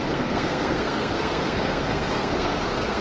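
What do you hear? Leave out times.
Steady, loud rush of churning river water.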